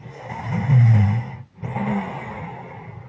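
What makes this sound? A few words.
snoring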